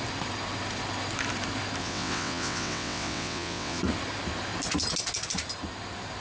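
A soft low thump, then about a second of sharp metallic jingling, like small metal pieces shaken together.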